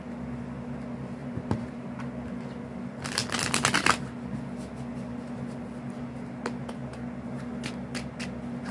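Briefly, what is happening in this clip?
A deck of tarot cards shuffled by hand: light taps and flicks of the cards.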